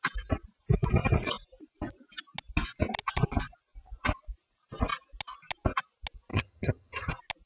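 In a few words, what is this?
mouse and keyboard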